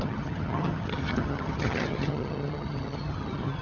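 Tesla Model Y power liftgate opening: a click about a second in, then the liftgate motor running with a faint high whine as the tailgate rises.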